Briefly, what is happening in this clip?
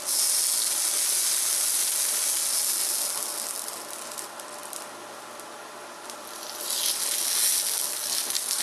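Masa sopes frying in oil on a comal, sizzling steadily. The sizzle swells and fades in waves.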